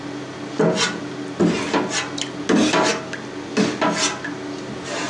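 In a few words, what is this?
stirring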